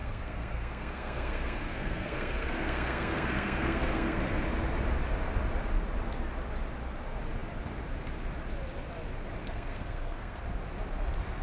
東勢街, 基隆市暖暖區 - Bus station
Bus stationStanding on the roadside, Traffic Sound, Very hot weather
Sony PCM D50+ Soundman OKM II